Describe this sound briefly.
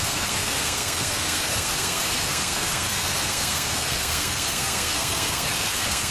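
Steady, even hiss of noise with no breaks or changes: the rain-like noise bed of a subliminal audio track.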